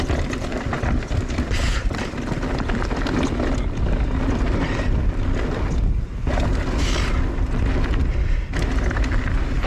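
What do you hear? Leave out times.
Mondraker Crafty Carbon R electric mountain bike ridden down a dirt trail: tyres rolling over the ground and the bike rattling and knocking over bumps, under wind buffeting the microphone.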